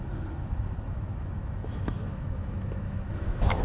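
Steady low outdoor background rumble, with a couple of faint ticks about two seconds in and near the end.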